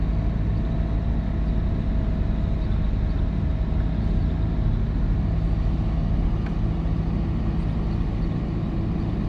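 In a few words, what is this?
motor grader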